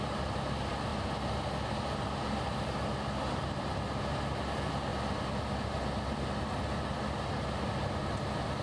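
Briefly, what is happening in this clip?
Helicopter turbine and rotor running steadily in flight, heard from inside the cabin: a constant loud drone with a steady low hum.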